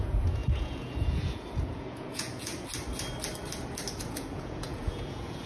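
Hairdressing scissors snipping through a wet, finger-held section of hair, a quick run of about ten sharp snips from about two and a half to four and a half seconds in.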